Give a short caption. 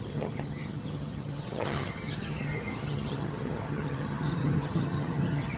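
Outdoor ambience: small birds chirping now and then over a steady low hum. A few sharp clicks cut in.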